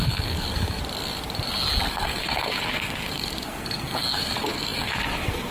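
Water splashing in short, irregular bursts as a small hooked fish thrashes at the surface while being reeled in.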